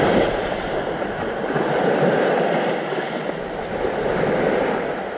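Sea waves washing onto a gravel shore: a steady rushing noise that swells and fades every two seconds or so.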